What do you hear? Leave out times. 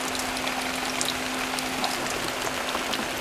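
Light rain falling, a soft hiss of rain with many scattered drops ticking on surfaces, over a faint steady hum.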